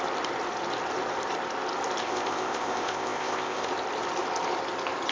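Pan of browned ground beef sizzling on the hob: a steady hiss with faint small crackles as tomato soup is scraped into it from a bowl.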